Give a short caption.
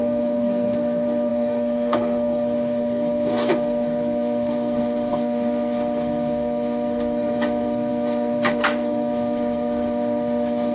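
Steady electrical hum made of several fixed tones, with faint scattered clicks and taps from small pieces being handled on the board.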